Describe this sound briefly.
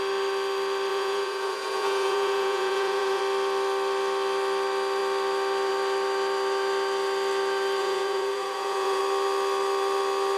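Table-mounted router with a bearing-guided trim bit running steadily, cutting a wooden guitar neck blank to its template. The whine holds one steady pitch, and the cutting noise changes a few times as the wood is fed along the bit.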